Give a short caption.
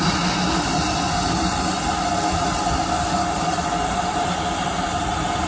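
GWR 5101 class 2-6-2 tank locomotive No. 4144 standing in steam, with a steady hiss of escaping steam.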